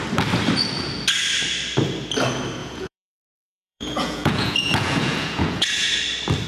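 Basketball sneakers squeaking on a hardwood gym floor, with a ball bouncing and footfalls thudding during one-on-one play. The sound cuts out completely for about a second midway.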